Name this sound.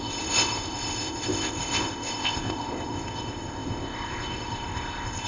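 bird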